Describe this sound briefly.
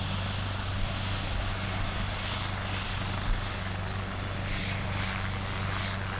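AgustaWestland AW139 twin-turboshaft helicopter running steadily.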